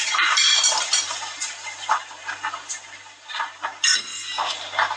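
Kitchen clatter: a scattered series of light clinks and knocks from plates, utensils and containers handled on the counter, with a faint low steady hum underneath.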